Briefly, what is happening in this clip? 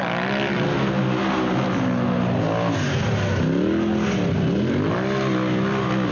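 Rock bouncer race buggy's engine revving hard over and over as it climbs a rocky hill.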